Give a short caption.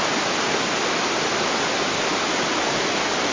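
A small waterfall cascading over rock slabs in a steady rush of water.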